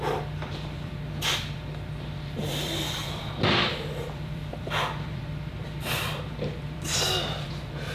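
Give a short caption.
A man breathing hard in short, repeated exhales while straining through a set of side-lying dumbbell row raises, over a steady low hum.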